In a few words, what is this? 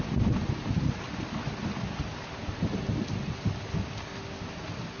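thunderstorm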